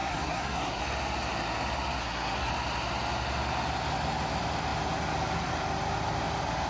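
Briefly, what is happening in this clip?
Massey Ferguson 385 tractors' diesel engines running steadily under heavy load while pulling a loaded sugarcane trolley together.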